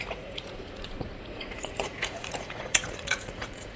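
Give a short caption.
Close-miked eating sounds: wet chewing and biting of spaghetti, fried plantain and chicken, with a metal fork clicking and scraping on the plate.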